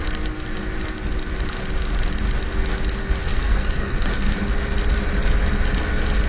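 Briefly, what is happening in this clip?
Motorcycle ridden at highway speed in the rain.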